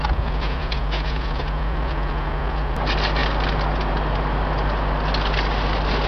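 A camp gas stove burner hissing steadily under a lidded pot, with light irregular crackling from glowing charcoal in a small tabletop grill. A brief clatter of tongs and pot right at the start, and a sharp click about 3 seconds in, after which the hiss is a little louder.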